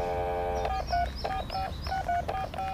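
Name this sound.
telephone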